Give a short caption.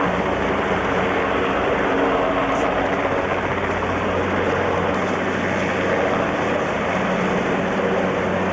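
Yellow search-and-rescue Westland Wessex helicopter hovering low over the water: steady, loud turbine and rotor noise with a constant low hum, held in the hover while a man is lowered on the winch.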